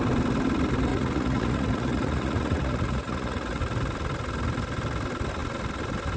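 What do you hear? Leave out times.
A steady mechanical hum.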